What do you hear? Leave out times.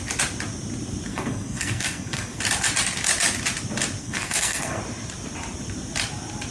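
Black plastic 3x3 Rubik's Cube being turned at speed in the hands: faint, irregular clicking of the layers snapping round, coming in quick runs with short pauses between them.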